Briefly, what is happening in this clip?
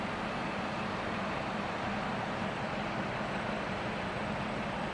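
1997 Ford Mustang GT convertible with its power soft top folding down while the car stands running, giving a steady mechanical hum.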